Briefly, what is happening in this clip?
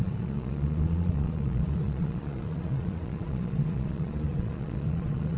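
Ship's machinery running with a steady low hum and rumble, with a light hiss over it, during a transit of a canal lock.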